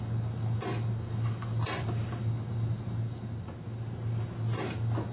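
Pneumatic hot melt shot pot dispenser firing glue shots, heard as four short, sharp bursts at uneven intervals over a steady low hum.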